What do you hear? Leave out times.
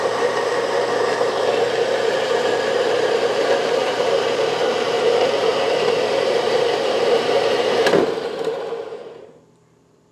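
Horizontal metal-cutting band saw running, its blade cutting a slug off 3/4-inch round bar stock.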